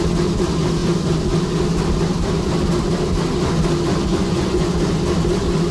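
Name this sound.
steam whistle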